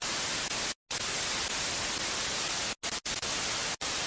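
Analogue TV static: a loud, even hiss of white noise, broken by a few brief dead-silent drop-outs about a second in and again around three seconds in.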